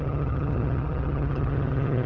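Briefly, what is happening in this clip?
Honda Rebel 1100 DCT's parallel-twin engine running as the motorcycle is ridden.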